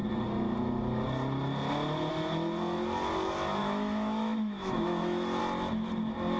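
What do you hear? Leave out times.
Alfa Romeo Alfasud TI Trofeo's 1.3-litre Autodelta four-cylinder boxer engine, heard from inside the cabin while racing uphill. The revs repeatedly climb and fall as the car accelerates, shifts gears and slows for bends.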